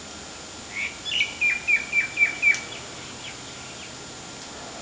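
A bird calling: a quick run of about six sharp whistled notes, about four a second, each dropping in pitch at its end, over a steady hiss.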